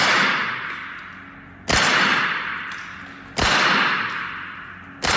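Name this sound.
air rifle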